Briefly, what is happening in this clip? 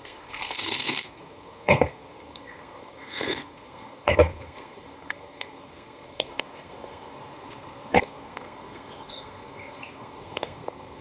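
Scattered handling noises: two short rustling bursts and several sharp clicks or knocks, with quiet between them.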